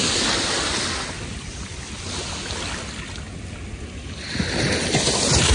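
Gentle ocean waves lapping on the shore: a wash of hiss at the start, then a wave builds and breaks near the end, the loudest moment, with a low rumble.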